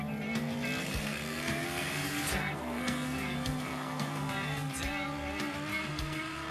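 Honda CBR600 inline-four motorcycle engine in an off-road buggy running at high revs, climbing in pitch from about half a second in and dropping sharply a little before the middle, then holding high.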